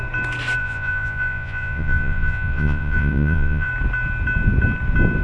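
Railroad grade-crossing warning bell ringing steadily, about three strokes a second, over a low rumble that grows louder about one and a half seconds in.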